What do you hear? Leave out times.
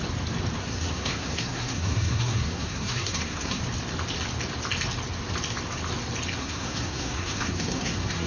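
Steady rain falling.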